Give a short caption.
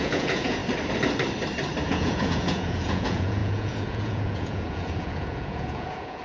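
Kawasaki R188 subway train pulling out on an elevated track.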